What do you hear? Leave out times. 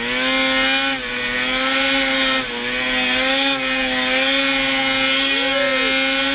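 Polaris snowmobile engine running at high revs while riding, a steady whining note.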